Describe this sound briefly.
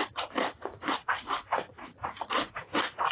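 Close-up mouth sounds of eating: crisp, irregular crunching and chewing of raw vegetables and fried fish with rice, without pause.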